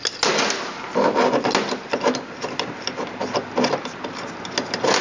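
Steel puller and its bolts clinking, rattling and scraping in gloved hands as the puller is unscrewed and taken off a water pump's impeller. The sound is a string of sharp metal clicks, with a louder clatter near the end.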